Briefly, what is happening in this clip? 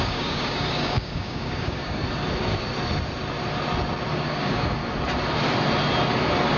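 A CSX coal train rolling on the rails, with the steady running of its diesel locomotives and the noise of the wheels on the track.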